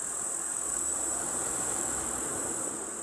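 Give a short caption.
Outdoor garden ambience: a steady low rumble of traffic.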